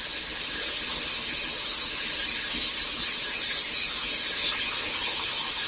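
Ground beef, onion and celery sizzling steadily in a hot cast iron skillet.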